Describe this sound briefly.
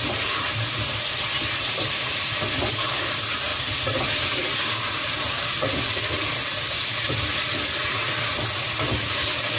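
Chicken, yogurt and spice masala sizzling as it is fried in an aluminium pot, stirred with a long-handled spoon that scrapes and knocks against the pot. This is the bhuna stage, frying the masala.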